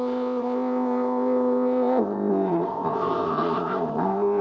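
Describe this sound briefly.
Autobianchi A112 hill-climb car's four-cylinder engine revving hard as it comes up the course, its note rising and growing louder through the gears.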